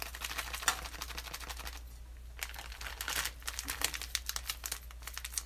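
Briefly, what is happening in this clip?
Thin plastic bag of sugar crinkling and rustling in the hands as sugar is spooned out of it: a dense run of small crackles.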